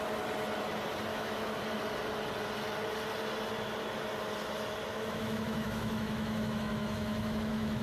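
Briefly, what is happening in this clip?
Versatile combine harvester running under load while harvesting, a steady engine and threshing drone with a constant hum.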